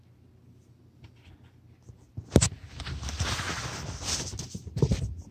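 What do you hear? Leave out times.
Phone rubbing and bumping against bedding and carpet.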